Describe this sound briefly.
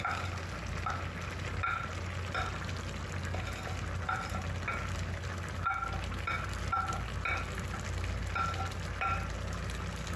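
A pot of Bukhari rice sizzling steadily on the stove.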